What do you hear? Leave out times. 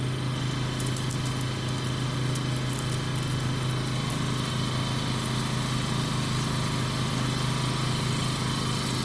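An engine idling steadily: a low, even drone that holds the same pitch and level throughout.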